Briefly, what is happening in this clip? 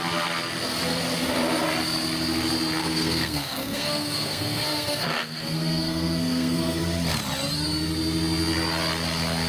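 Radio-controlled model helicopter in flight: a steady high whine from its motor over a low rotor hum. The sound swells and sweeps up and down in pitch several times as the helicopter passes and manoeuvres, and the whine dips briefly a few times.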